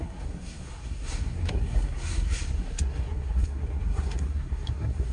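A car's low engine and road rumble heard from inside the cabin as it pulls forward, growing stronger about a second in.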